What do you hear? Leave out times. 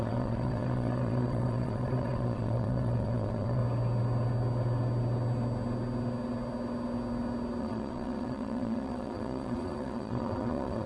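Cessna 182 Skylane's piston engine and propeller droning steadily in flight.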